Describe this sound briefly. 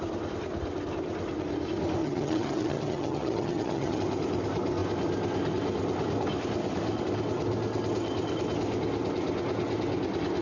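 Engine-driven abaca stripping machine running steadily, its large flywheel and stripping spindle turning under load as abaca fiber is pulled through.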